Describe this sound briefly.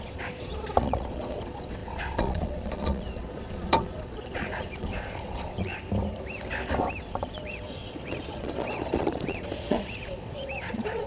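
Bush ambience of birds calling.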